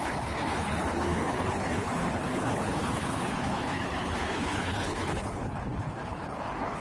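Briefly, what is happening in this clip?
Street traffic: car engines running and tyres on the road, a steady noise with no single rev or passing car standing out.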